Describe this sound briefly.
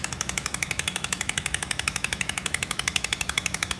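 Pulsed laser welding machine firing on aluminium plate.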